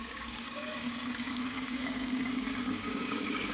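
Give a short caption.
Water from an outdoor tap running into the open plastic tank of a Gloria FoamMaster FM10 foam sprayer.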